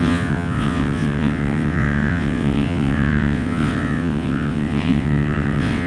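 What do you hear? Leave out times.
Many crows cawing continuously, their calls overlapping, over a steady low hum.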